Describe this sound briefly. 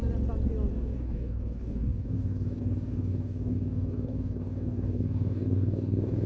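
Yamaha Ténéré 700's parallel-twin engine running at low road speed on a steep downhill.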